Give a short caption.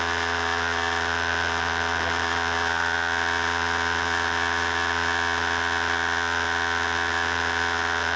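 Single-engine piston propeller aircraft's engine and propeller running at steady high power through the takeoff roll and climb-out, heard from inside the cockpit as a loud, even drone.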